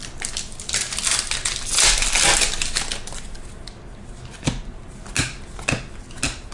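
Plastic wrapper of a trading-card pack crinkling and tearing as the pack is opened, loudest about one and a half to two and a half seconds in. After that come short, scattered rustles and flicks of cards being handled.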